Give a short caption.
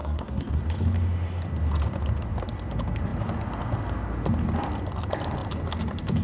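Typing on a laptop keyboard: a continuous run of quick, irregular key clicks.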